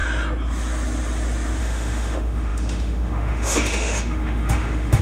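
A man blowing softly on a spoonful of hot soup to cool it, then faint breaths and mouth sounds as he takes the bite, with a couple of small clicks about four and a half seconds in.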